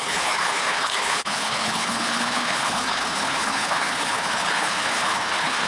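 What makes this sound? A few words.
train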